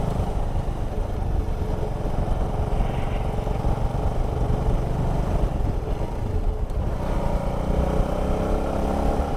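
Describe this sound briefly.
Motorcycle engine running while riding, with heavy wind rush over the microphone.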